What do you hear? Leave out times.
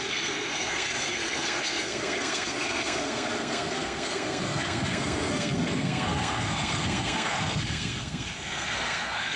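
Cessna Citation Bravo business jet's twin Pratt & Whitney Canada PW530A turbofans on landing approach.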